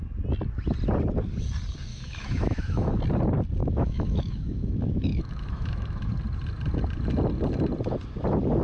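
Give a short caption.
Gusty wind buffeting the microphone, heavy at the low end.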